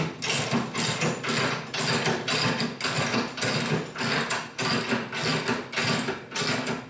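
A jack being worked by hand to raise a motorcycle, an even train of short metallic clanks and ratchet-like clicks at about two strokes a second.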